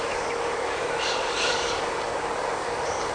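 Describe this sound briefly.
Distant diesel freight train led by V/Line X-class locomotives approaching, a steady low rumble of engines.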